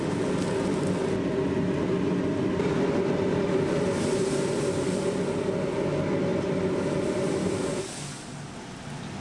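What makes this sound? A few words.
wok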